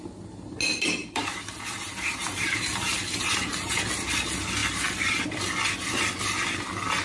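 A utensil clatters against a metal saucepan twice about a second in, then scrapes and stirs steadily through thick béchamel sauce with cubes of Emmental cheese, with small knocks against the pan.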